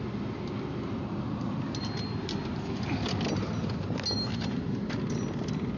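Steady road and engine noise of a moving car, heard from inside the cabin, with scattered light clicks and rattles in the middle.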